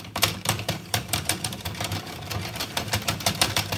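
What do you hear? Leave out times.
Addi Express 22-needle circular knitting machine turned by its hand crank, knitting rounds: a fast clicking rattle of the plastic needles rising and falling as the carriage goes round.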